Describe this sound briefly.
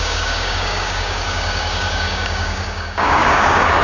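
Wheeling & Lake Erie EMD SD40-2 diesel locomotives, two-stroke V16s, running with a freight train: a steady low engine rumble.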